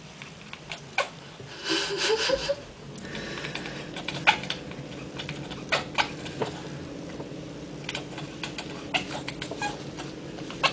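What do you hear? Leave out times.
Domestic cat chattering at pigeons it is watching through a window: irregular rapid clicks and chirps, the excited hunting chatter of a cat that sees prey it cannot reach.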